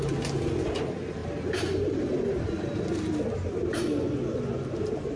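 Domestic highflyer pigeons cooing continuously, with three short, sharp noises. The cooing cuts off suddenly just before the end.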